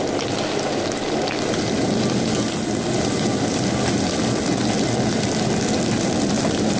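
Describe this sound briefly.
Ground-beef burger patties sizzling steadily as they fry in fat in a nonstick pan.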